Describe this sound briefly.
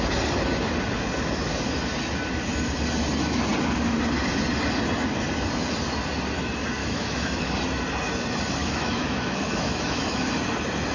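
Cars of a Norfolk Southern manifest freight train rolling past at a grade crossing.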